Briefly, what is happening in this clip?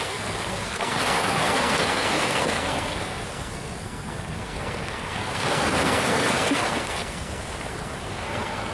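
Ocean surf.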